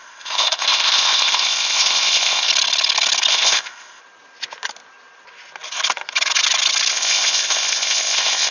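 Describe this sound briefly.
Small layered wood veneer block being sanded or filed by hand.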